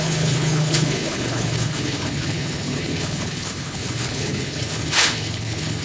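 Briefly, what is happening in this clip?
Scattered knocks and scrapes as a cat clambers over a wooden table and into a plastic crate.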